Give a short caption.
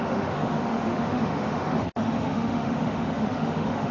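Steady engine noise from vehicles and machines working in deep snow, with two very short dropouts where the sound changes from one source to the next.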